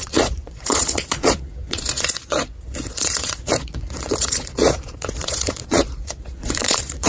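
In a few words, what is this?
slime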